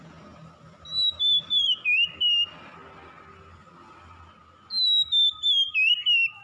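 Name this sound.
magpie-robin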